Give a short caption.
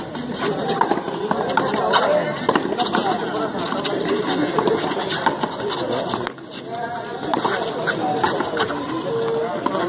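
Sharp cracks of a hard frontón ball (pelota dura) hit by gloved hands and striking the concrete wall, coming at irregular intervals through a rally, over the steady chatter of spectators' voices.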